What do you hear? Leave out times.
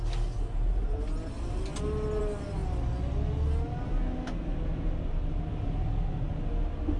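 Caterpillar 120K motor grader's diesel engine running steadily under load, heard from inside the cab.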